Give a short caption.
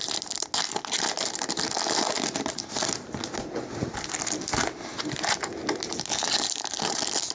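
Foil trading-card pack wrappers being torn open and crinkled by hand, in repeated bouts of crackling.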